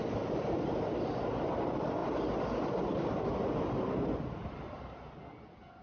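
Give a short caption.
Keihan Electric Railway train running past the platform.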